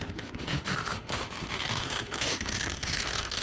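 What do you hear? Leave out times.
A sheet of paper rustled, crinkled and handled right up against a phone microphone as an ASMR trigger.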